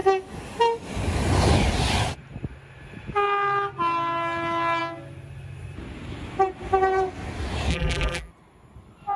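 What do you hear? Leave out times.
Electric trains sounding two-tone horns in a string of separate clips.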